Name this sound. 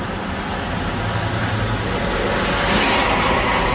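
car interior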